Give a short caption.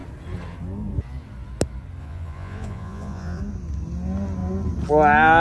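Snowmobile engines revving unevenly in deep powder, their pitch rising and falling as the throttle is worked.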